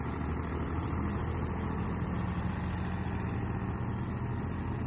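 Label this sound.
tractor engine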